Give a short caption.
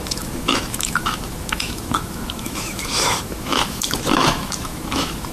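Close crunchy chewing of a yogurt bowl with granola and berries, with a spoon clicking and scraping against the ceramic bowl.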